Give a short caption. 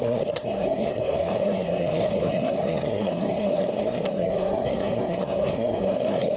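Rail-mounted golf cart travelling along a railway track.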